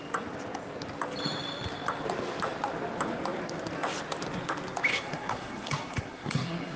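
Table tennis rally: a fast, uneven run of sharp clicks as the ball strikes the bats and the table in turn. Fainter clicks from neighbouring tables sound in a large, echoing sports hall.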